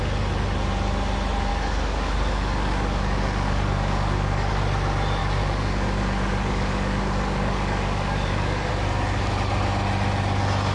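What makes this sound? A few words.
truck engine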